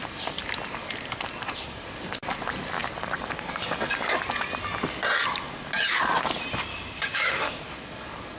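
Metal spatula stirring taro-stolon curry in a large iron karahi: a run of light taps and scrapes against the pan, with three louder scrapes in the second half.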